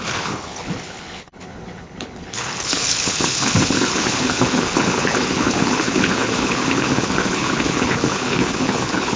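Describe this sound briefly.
Gram-flour-battered bread pakoras deep-frying in hot oil: a steady sizzling hiss with a few light clicks of tongs against the pan.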